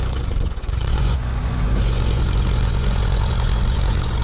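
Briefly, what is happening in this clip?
Mahindra Arjun 555 tractor's diesel engine working hard under heavy load as it tows three other tractors. The engine note rises and falls several times as the driver revs it and the rear tyres dig in.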